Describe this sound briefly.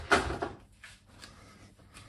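Handling noises: a few knocks and scrapes as small objects are set down and a box is fetched.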